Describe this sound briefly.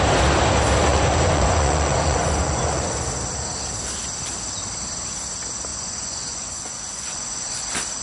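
Insects trilling steadily at a high pitch.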